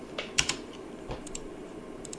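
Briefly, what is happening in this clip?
Scattered clicks of a computer keyboard and mouse.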